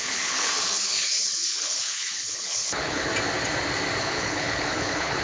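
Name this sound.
hiss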